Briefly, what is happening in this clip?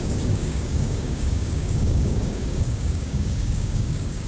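Thunder rolling in several long, low rumbles over steady heavy rain.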